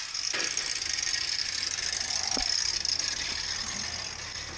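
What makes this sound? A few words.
angle grinder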